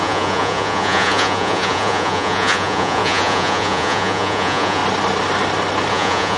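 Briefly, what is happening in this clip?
A truck engine running steadily at idle.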